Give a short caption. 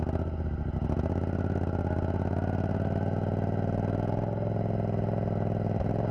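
Yamaha FZ-07's 689 cc parallel-twin engine running through a Ransoto aftermarket slip-on exhaust, heard right beside the carbon muffler while the bike is ridden. The engine note holds steady for long stretches, with a few short breaks at gear changes.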